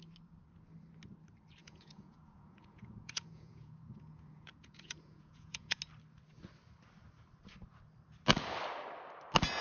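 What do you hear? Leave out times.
A few light metallic clicks as cartridges go into the cylinder of a Kimber K6s .357 Magnum revolver.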